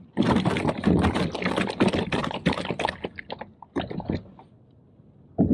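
A halibut being handled and threaded onto a fish stringer through its gills: a quick run of irregular clicks, scrapes and slaps that dies away after about four seconds, then one short louder burst near the end.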